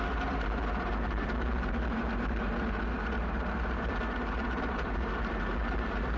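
A vehicle driving slowly along a road, with a steady engine drone over a heavy, even low rumble.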